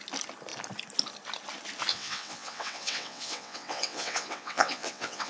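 Close-miked eating sounds: chewing of stir-fried duck, with many small light clicks of chopsticks and metal tongs against bowls and the pan.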